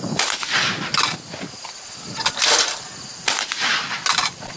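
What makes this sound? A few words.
shotgun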